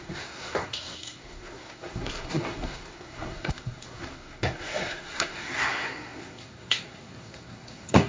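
Scattered knocks, clicks and rustles of objects being handled and moved on a workbench, with a sharper knock near the end.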